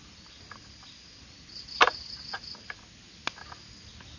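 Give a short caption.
Crickets chirping in short pulsed trills, repeated throughout, over scattered sharp clicks and knocks.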